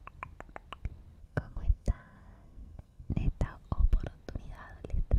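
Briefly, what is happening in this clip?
A woman whispering close to the microphone, with many short, sharp clicks all through it.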